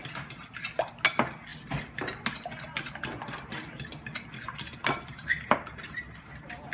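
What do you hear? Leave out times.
A metal fork beating raw eggs in a porcelain bowl.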